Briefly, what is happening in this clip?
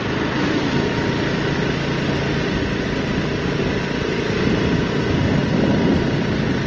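Honda Super Cub 110 Pro's single-cylinder four-stroke engine running at a steady pace while riding, over a steady rushing noise.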